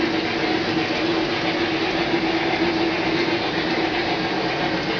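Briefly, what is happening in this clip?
O-gauge model freight train rolling past on three-rail track: a steady rumble of wheels on the rails, with a constant hum running under it.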